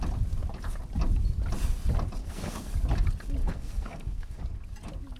Laâssilat, Maroc - Bidons deau sur une charrette
Le son de l'eau qui va et vient dans un bidon. Cette eau était à l'arrière d'une charrette.
Son enregistré par Kais Ayman et Mohamed.
Sawt dyl lma kimchi w yji f bota dyl lma kbira. Had lbota kant fwahd l araba.
Sawt khdah Kais, Ayman w Mohamed
cercle de Bouskoura, Province Nouaceur إقليم النواصر, Casablanca-Settat ⵜⵉⴳⵎⵉ ⵜⵓⵎⵍⵉⵍⵜ-ⵙⵟⵟⴰⵜ الدار البيضاء-سطات, 7 March 2021, ~13:00